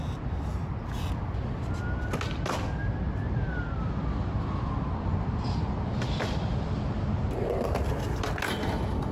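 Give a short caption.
Skateboard on concrete.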